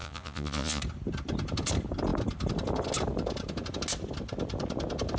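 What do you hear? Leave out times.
The XR Ford Falcon ute's old engine running roughly as the ute drives.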